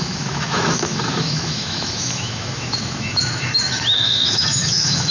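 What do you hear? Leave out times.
Outdoor ambience with small birds chirping on and off in the background.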